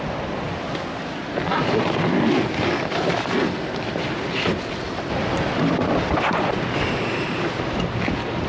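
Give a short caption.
Strong sea wind buffeting the microphone, rising into irregular loud gusts over a steady rushing background.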